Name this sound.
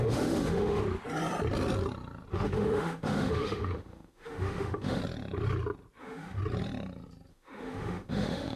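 animal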